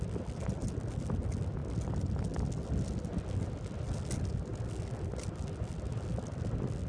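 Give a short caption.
Wind rushing over the microphone and tyre rumble on asphalt from a recumbent bicycle riding at speed, with a few light ticks from road bumps.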